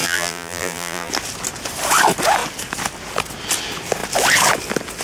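A bootlace being pulled out through the eyelets of a boot in several short, zipper-like rasping pulls.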